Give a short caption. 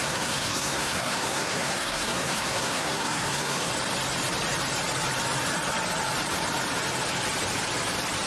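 Heavy rain falling in a steady hiss on a city street, with passing traffic: tyres swishing through water on the wet road and engines running underneath.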